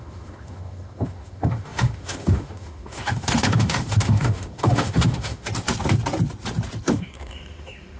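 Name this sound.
fish flapping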